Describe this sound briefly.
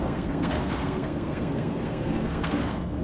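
Portable concrete mixer running steadily, its drum turning, with a low mechanical drone.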